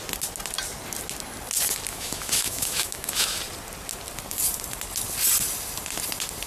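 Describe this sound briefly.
Wood campfire crackling with frequent sharp pops, mixed with rustling of dry leaf litter and the handling of a bottle being opened.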